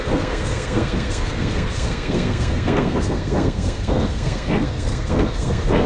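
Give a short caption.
Wind buffeting the microphone over the rumble of a fixed-gear bicycle rolling on rough, cracked asphalt, with irregular clatters and rattles from the bike over the bumps.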